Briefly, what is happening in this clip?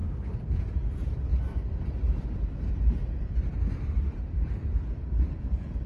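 Freight cars of a CSX mixed freight train rolling past: a steady low rumble of steel wheels on rail.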